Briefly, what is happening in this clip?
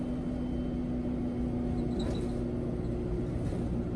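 Alexander Dennis Enviro 200 single-deck bus's diesel engine running on the move, heard from inside the saloon.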